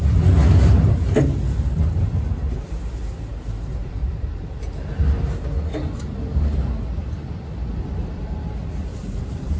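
Hong Kong Light Rail car running along street track, heard from inside: a steady low rumble of wheels and motors, with a sharp click about a second in.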